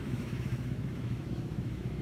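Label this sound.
engine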